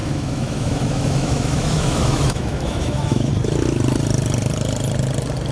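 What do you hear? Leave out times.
Pickup trucks and other street traffic driving past, their engines running steadily.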